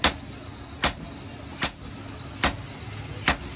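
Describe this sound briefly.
Blacksmith's hand hammer striking a red-hot iron piece on a steel block anvil.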